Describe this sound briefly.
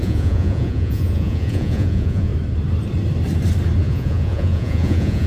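Double-stack intermodal freight train rolling past: a steady low rumble of steel wheels on rail, with irregular clicks and clanks from the passing well cars.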